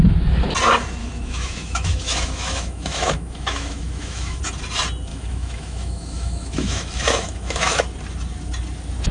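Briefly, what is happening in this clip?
Steel shovel digging a trench in soil: irregular scrapes and thuds as the blade cuts into and lifts earth.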